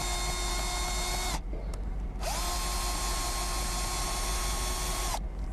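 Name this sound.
drill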